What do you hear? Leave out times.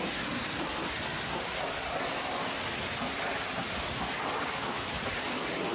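Pressure washer jet hissing steadily as it sprays water onto window frames and glass, the splatter swelling and fading as the spray sweeps across the surfaces.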